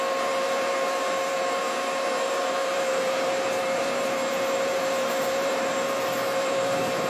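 A small motor running steadily, giving a constant hum of several fixed tones over a light hiss.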